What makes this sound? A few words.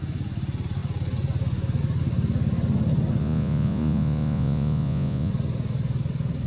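engine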